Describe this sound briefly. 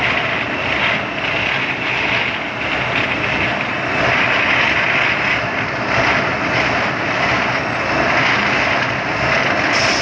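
Tracked rice combine harvester's diesel engine running steadily as the machine drives on its crawler tracks.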